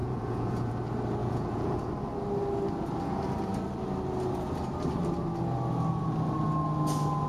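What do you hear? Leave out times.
Cummins ISL9 diesel engine and drivetrain of a 2011 New Flyer XD40 bus running under way, heard from inside the cabin as a steady drone.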